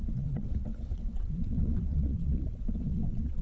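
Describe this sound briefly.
Wind buffeting the microphone of a boat-mounted camera: a loud low rumble that keeps swelling and dipping, with a faint thin high tone running steadily underneath.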